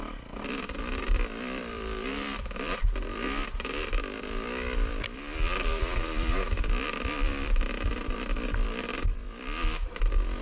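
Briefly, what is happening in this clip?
Dirt bike engine revving up and down as it is ridden over rough trail, with scattered clattering knocks.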